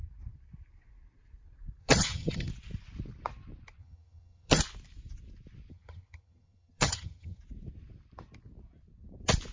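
Four shots from a suppressed .308 AR-10 semi-automatic rifle, fired at a slow, even pace about two and a half seconds apart. The rifle runs on a JP adjustable gas block under a Dead Air Nomad suppressor, and it cycles fine.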